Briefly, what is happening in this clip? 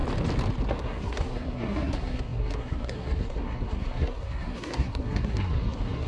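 Wind buffeting the microphone of a mountain bike descending a rough dirt trail, with a steady low rumble of tyres and a constant clatter of small knocks and rattles from the bike.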